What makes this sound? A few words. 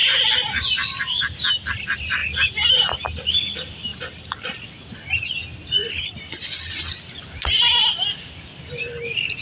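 animal call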